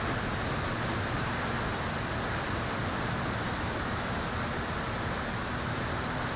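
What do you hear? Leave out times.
Steady rush of wind and water from a boat running fast across a lake, with the boat's engine droning underneath.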